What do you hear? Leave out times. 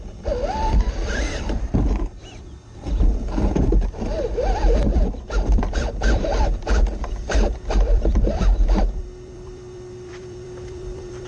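Axial SCX6 RC rock crawler's motor and gears whining, rising and falling in pitch with the throttle, while its tyres and chassis scrape and knock over sandstone rock.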